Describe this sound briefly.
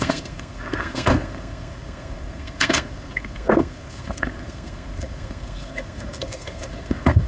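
Irregular light clicks, taps and small metallic clinks of hand work on a bench: tools and small metal parts being handled, picked up and set down.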